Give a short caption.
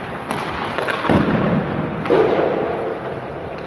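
Hockey sticks cracking against pucks and pucks banging against the rink boards, a few sharp cracks with a ringing echo in the arena, over the scrape of skates on ice.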